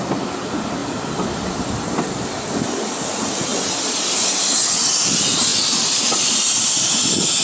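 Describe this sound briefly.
Coaches of a steam train rolling past, with a steady rumble and scattered clicks from the wheels on the rails.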